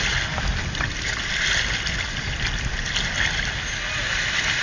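River water rushing steadily around a raft, with a low rumble of wind on the microphone.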